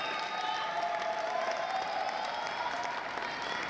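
Audience applauding steadily, a dense patter of many hands, with a few voices calling out among it.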